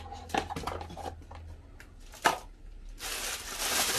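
Grocery packages being handled on a counter: a few light knocks and taps as items are set down, then a rustle of packaging from about three seconds in.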